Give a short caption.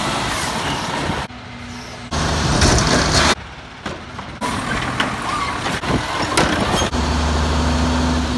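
Automated side-loader garbage trucks at work: a diesel engine running and revving while the arm lifts and dumps a cart, with a few sharp knocks from the cart and arm. The sound changes abruptly several times, as between short clips cut together.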